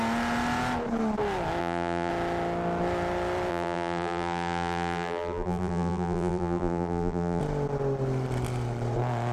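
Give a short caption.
Porsche Boxster engine through a tuned exhaust, pulling and easing off on a climbing road: the engine note climbs, drops sharply at gear changes, sinks as the car slows and climbs again, several times over.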